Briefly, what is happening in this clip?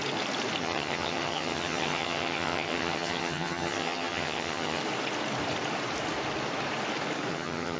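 Marinated fish pieces sizzling as they deep-fry in hot oil in a clay pot.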